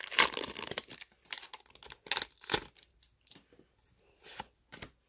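Foil wrapper of a Pokémon booster pack torn open by hand: a quick run of short rips and crinkles, thinning out to a few faint rustles after about three seconds.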